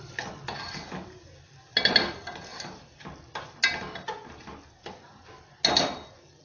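A metal spoon stirring a thick curry of green pigeon peas and tomato in a metal pot, scraping round the pot and knocking against its sides. Several sharp clinks, the loudest about one and a half and five and a half seconds in.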